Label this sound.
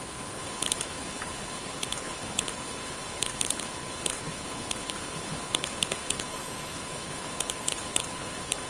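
computer mouse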